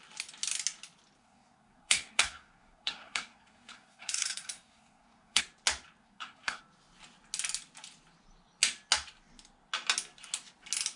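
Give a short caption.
Socket ratchet and torque wrench clicking in quick runs of a few clicks, with short pauses between, as the oiled bottom-end bolts of a Peugeot TU aluminium engine block are run down and brought to torque.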